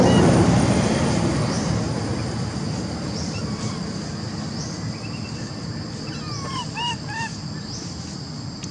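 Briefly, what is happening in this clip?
Outdoor ambience.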